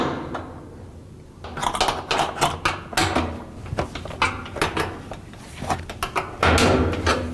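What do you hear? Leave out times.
Metal spring clips on a Whirlpool direct-drive washer's cabinet being pushed down into place with a flathead screwdriver: sharp metallic snaps and scraping clicks.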